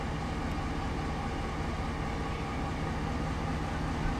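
A steady low mechanical hum with a few held tones, unchanging throughout.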